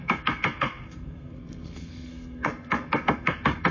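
Two quick runs of light, sharp taps, about seven a second, the second run starting about two and a half seconds in: a trading card in a plastic top loader being tapped against the desk to settle it.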